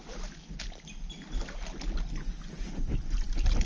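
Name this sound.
water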